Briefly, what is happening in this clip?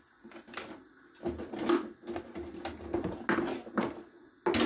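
Kitchen handling noises.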